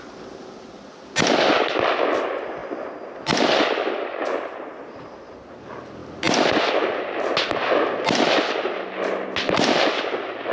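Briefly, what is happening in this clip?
A volley of gunshots from deer hunters during a drive.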